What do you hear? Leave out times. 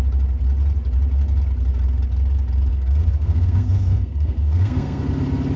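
Small-block Chevy V8 of a drag-race Camaro running.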